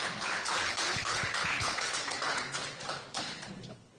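Audience applauding with many hands clapping, dying away near the end.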